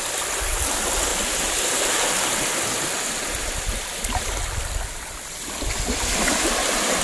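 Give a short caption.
Small waves washing in and lapping on a sandy shore.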